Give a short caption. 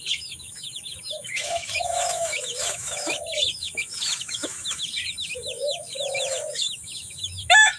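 Red junglefowl crowing.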